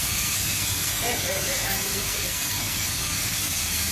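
Barbershop room tone: a steady low hum with faint voices in the background from about a second in.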